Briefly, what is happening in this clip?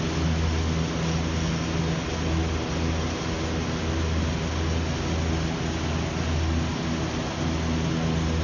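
Machinery running with a steady low hum that swells and fades slightly, under a constant hiss.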